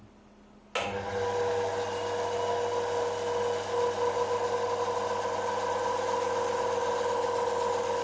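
A washing-machine universal motor and a DC motor coupled by a belt, running at steady speed: an even whine over a low hum. It starts abruptly about a second in and stops abruptly near the end.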